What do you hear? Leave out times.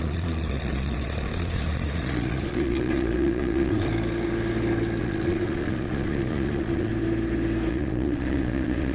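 Swaraj 855 tractor's three-cylinder diesel engine working hard to pull a laden trolley.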